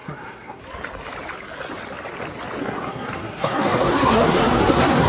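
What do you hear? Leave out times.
Sea surf and wind at the shore.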